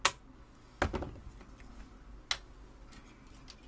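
Several sharp clicks and knocks of tools and parts handled on a workbench, the loudest just after the start and a heavier knock about a second in, with lighter ticks near the end.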